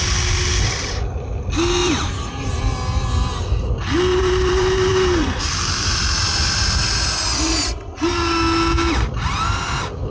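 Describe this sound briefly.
Huina 1593 RC excavator's electric motors and gearboxes whining in many short stop-start bursts as its boom, arm and bucket move.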